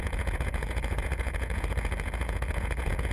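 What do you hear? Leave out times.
Vehicle travelling along an asphalt road: a loud, steady rush of wind on the microphone and road noise, unchanging throughout.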